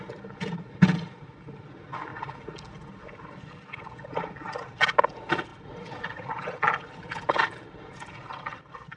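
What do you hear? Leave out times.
Digging and working wet, muddy soil: irregular scrapes and knocks of a metal digging tool in the earth, and wet squelching as a foot is pushed down into the muddy hole.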